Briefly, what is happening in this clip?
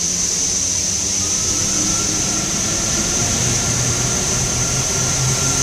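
Belgian HLE 11 electric locomotive 1182 pulling its train out of an underground platform, its traction motors whining and rising in pitch as it accelerates.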